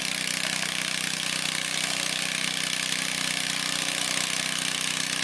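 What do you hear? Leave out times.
Pulling garden tractor's engine running hard and steady at high revs, with a loud rattle and hiss over its drone.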